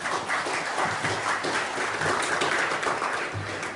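Congregation applauding: a dense patter of many people clapping at once, dying down near the end.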